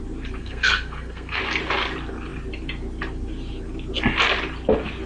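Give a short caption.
Soda sipped through a straw from a large paper fountain-drink cup, with scattered short rustling and handling sounds over a steady low hum.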